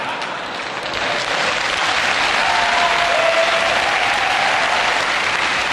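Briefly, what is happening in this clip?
A large theatre audience applauding, a steady sustained round of clapping.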